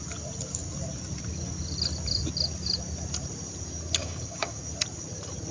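Steady high-pitched insect drone, with a quick run of four chirps about one and a half seconds in. Over it come a few sharp crunches and clicks from chewing fried breadfruit chips and handling a ceramic-lined mug.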